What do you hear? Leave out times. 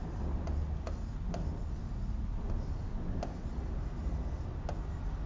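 Stylus writing on an interactive whiteboard screen: irregular light taps and short scratchy strokes as letters are written.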